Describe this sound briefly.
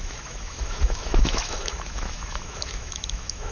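Wind rumbling on the microphone.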